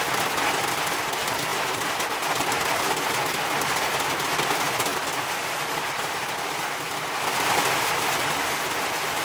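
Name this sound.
rain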